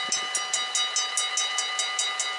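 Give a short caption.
Level-crossing warning bell ringing rapidly and continuously, with several steady ringing tones, as the half-barriers lower.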